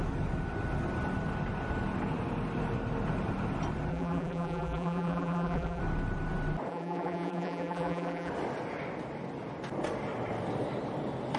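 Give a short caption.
Loader tractor's diesel engine running steadily, heard from inside the cab, with a faint steady whine.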